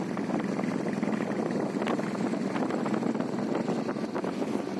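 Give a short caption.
Steady engine and road noise of a vehicle driving along a mountain road.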